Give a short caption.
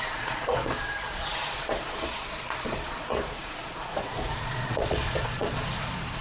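Wooden spatula stirring a squid stir-fry in a granite-coated wok, tapping and scraping against the pan at irregular moments over a steady sizzle.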